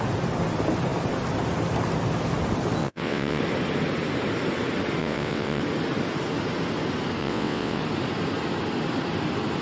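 Steady rushing noise of a muddy river in flood, mixed with rain, broken by a brief dropout about two and a half seconds in.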